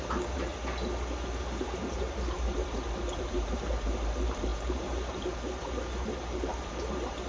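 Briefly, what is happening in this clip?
Steady trickling and splashing of water in an aquarium, with a low hum underneath.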